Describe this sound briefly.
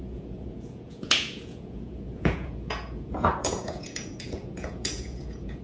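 Kitchen utensils handled over a small ceramic dish and a wooden cutting board: a spice jar shaken and set down, and a metal spoon clinking against the dish and tapping the board.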